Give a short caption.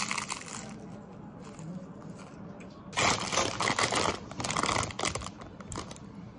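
A crispy, flaky snack crunching as it is broken and bitten.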